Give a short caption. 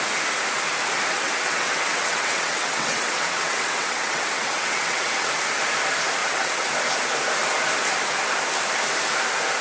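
Steady rain falling on a ship's mostly metal balcony and railing, the drops rattling on the metal. A few sharper single drop ticks stand out, over a faint low hum.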